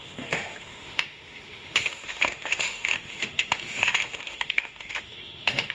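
Green mussel shells clacking against one another and the stainless steel pot as a wooden spoon stirs them, irregular clicks and knocks several a second over the steady hiss of the boiling liquid.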